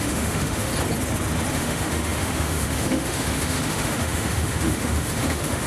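Narrow-gauge train running along the line, heard from on board: a steady low engine drone mixed with the rumble of the wheels on the rails.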